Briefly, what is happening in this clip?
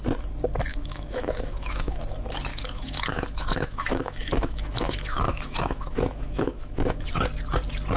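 Thin, clear ice being bitten and chewed: a fast, continuous run of sharp cracks and crunches as the brittle pieces break between the teeth.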